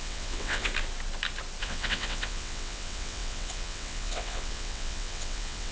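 Computer keyboard keys tapped: a quick run of clicks about a second in, then a few single taps spaced a second or so apart.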